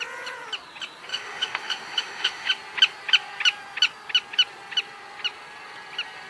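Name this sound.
drone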